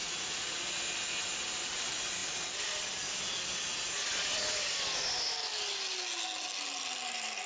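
Electric power tool cutting sheet metal: a loud, steady cutting noise starts at once. In the second half the motor winds down with a whine falling in pitch and the noise fades out.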